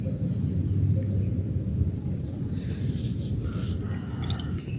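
An insect chirping in runs of short, high pulses, about five a second, pausing between runs, over a faint steady low rumble.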